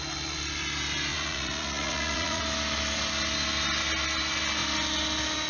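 Align T-Rex 700E electric RC helicopter in flight: the steady whine and thrum of its electric motor and spinning rotors, growing a little louder from about the middle as it passes close, then easing off near the end.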